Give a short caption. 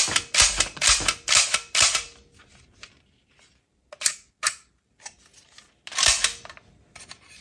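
Plastic toy blaster firing in rapid volleys.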